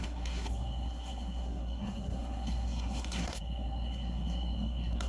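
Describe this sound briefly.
Hollow balloon ice shell handled in gloved hands: scattered light clicks and ticks of ice.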